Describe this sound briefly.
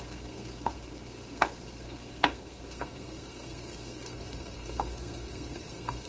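A kitchen knife cutting cooked chicken on a bamboo cutting board, making sharp, irregular knocks.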